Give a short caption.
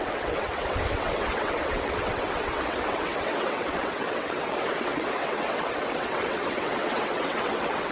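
Small creek running with a steady rush of water, with low rumbles of wind on the microphone now and then.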